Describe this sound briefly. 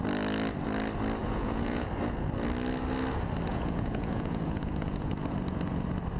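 Honda CRF450's single-cylinder four-stroke engine running as the bike rides along a road, holding a steady pitch.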